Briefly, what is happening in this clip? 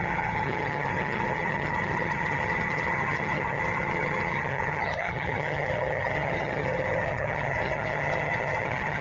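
Go-kart engine running hard, heard from on board the kart, with a steady low drone whose pitch rises and falls with the revs.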